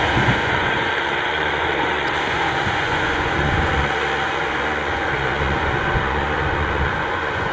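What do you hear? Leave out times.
Kubota M6040SU tractors' diesel engines running steadily under load as they drag and push wet soil, with a few short clunks.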